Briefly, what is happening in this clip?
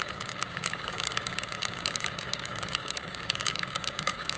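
Touring motorcycle riding at a steady speed: the engine running evenly under wind and road noise from the wet road, with a rattle.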